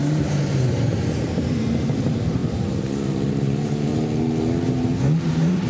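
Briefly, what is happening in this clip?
Car engines revving and accelerating away, the pitch climbing and falling again and again as they pull through the gears.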